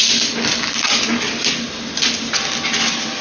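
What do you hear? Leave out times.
Plastic packaging crackling and rustling as the film is peeled off a raw salmon fillet's plastic tray and the tray is tipped to slide the fillet onto a cutting board.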